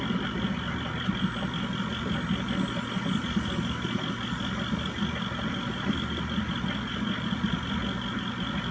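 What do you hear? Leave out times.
Reef aquarium equipment running: a steady low mechanical hum with a higher, even whir, as from the tank's circulation and return pumps.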